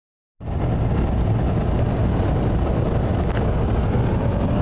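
Steady low rumble of a car heard from inside its cabin, engine and road noise, starting about half a second in.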